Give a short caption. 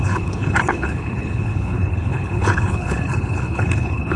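Scattered light footsteps and rustles on dry leaf litter, with a steady thin high-pitched tone running underneath.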